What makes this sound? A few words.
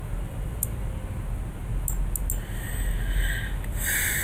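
computer mouse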